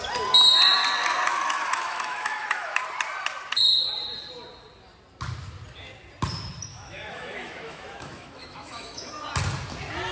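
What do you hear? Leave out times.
Volleyball game sounds in a gymnasium: a string of sharp smacks and thuds as the ball is hit and strikes the hardwood floor, echoing in the large hall. Players' voices call out in several stretches between the hits.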